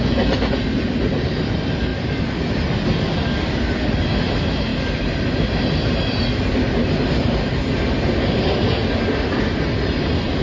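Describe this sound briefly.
Covered hopper cars of a grain train rolling past: a steady, loud rumble of steel wheels on rail, with occasional clacks and a faint high wheel squeal now and then.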